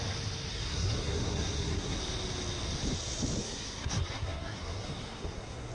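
Zipline trolley running along a steel cable, with heavy wind buffeting on the microphone. A faint whine falls slowly in pitch as the ride slows near the end of the line, fading about three seconds in, followed by a few knocks.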